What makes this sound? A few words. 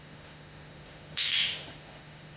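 clicker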